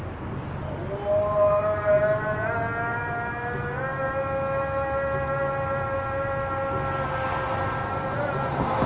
Hamtramck, MI, USA - Islamic Call to Prayer (Evening on Holbrook St.)
Islamic Call to Prayer recorded in early evening on sidewalk on Holbrook Street. Used a Tascam DR o7 handheld with wind screen and low cut filter on. Right beside a very busy street, loud passing of cars with some light urban ambiance finish the atmosphere. Only edits in audacity were fade in, out, and slight gain increase.
April 2015